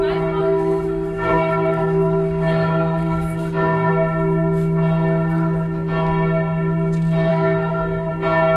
walking towards the main church doors, pushing them open to enter, lingering a little inside listening and returning in to the buzz outside; people have gathered around the fountain, in required safety distance, noon bells...
2 April 2020, ~12:00